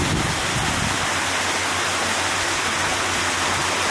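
Steady rushing hiss of running or splashing water, even and unbroken.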